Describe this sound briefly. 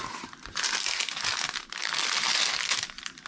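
Thin plastic packaging crinkling as it is handled: the cellophane-wrapped canvas and a strip of small plastic bags of diamond-painting drills. It comes in long stretches with a few brief pauses.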